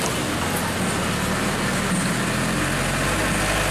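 Motor vehicle traffic: an engine running close by, a steady low hum under general road noise.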